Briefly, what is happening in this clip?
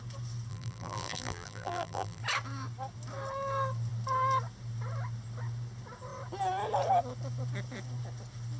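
A flock of chickens clucking and calling, several birds at once, with short pitched calls and some rising calls, over a steady low hum.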